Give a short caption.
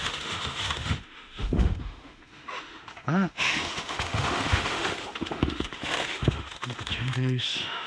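Plastic bags and food packaging crinkling and rustling as they are handled, in irregular bursts throughout.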